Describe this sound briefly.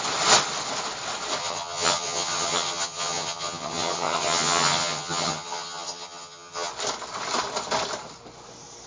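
Plastic-wrapped packages of meat being rustled and stacked into an upright freezer.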